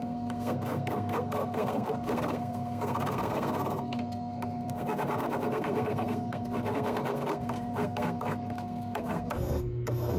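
Wax crayon, its paper wrapper removed, rubbed on its side back and forth over paper laid on a plastic texture sheet. It makes a fast scratchy rattle of tiny clicks as it skips over the ridges, coming in repeated strokes.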